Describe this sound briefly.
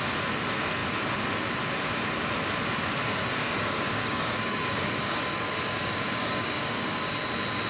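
Three-phase induction motor driving a secondary chilled-water pump, running steadily: a loud even machine noise with a constant high whine.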